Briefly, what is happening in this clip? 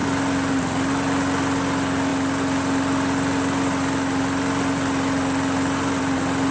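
Briggs & Stratton Quantum single-cylinder engine on a Craftsman self-propelled lawn mower running steadily at a constant speed. It is running well after a carburetor cleaning.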